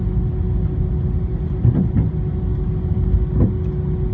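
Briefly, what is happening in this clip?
Airbus A320 cabin noise heard from a window seat during the landing rollout: a heavy, steady rumble of the wheels on the runway under a steady engine hum that sags slightly in pitch as the jet slows.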